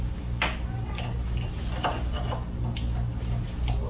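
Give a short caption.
Hand ratchet and metal socket tools working bolts on an engine: scattered ratchet clicks and a few louder metal clinks, over a steady low hum.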